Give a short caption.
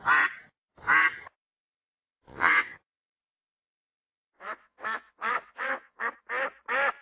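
A duck quacking.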